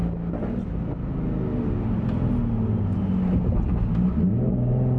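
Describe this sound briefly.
Nissan 350Z's boosted V6 engine pulling hard, heard from inside the cabin.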